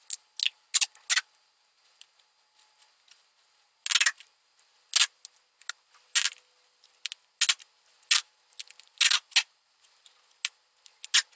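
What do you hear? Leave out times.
Silver duct tape pulled off the roll in a string of short, sharp rips, about fifteen in all in irregular clusters.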